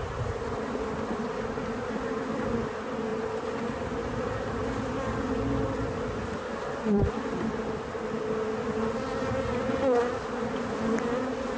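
Steady hum of many honey bees buzzing around an opened hive box, with two brief louder buzzes that fall in pitch about seven and ten seconds in.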